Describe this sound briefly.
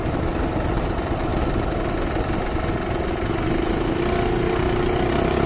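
Predator Ghost 212cc single-cylinder four-stroke minibike engine running steadily at high speed.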